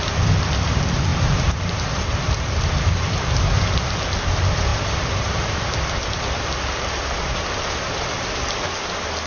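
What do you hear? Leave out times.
Steady rain falling on a wet paved road, an even hiss, with a low rumble that swells and fades several times.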